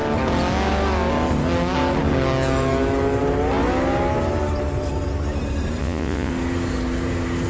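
Side-by-side UTV engine running under throttle on a dirt trail. Its pitch rises and falls a few times, then holds steady near the end.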